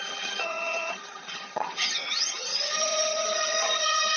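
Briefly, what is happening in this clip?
2M2 Magic Tank key cutting machine running its automatic calibration.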